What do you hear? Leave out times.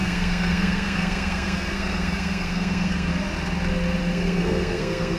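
Go-kart engine running at a steady, low speed, a constant hum with no revving up or down.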